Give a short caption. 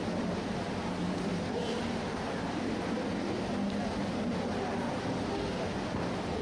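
Indistinct voices of people talking in a hall over a steady hiss-like noise.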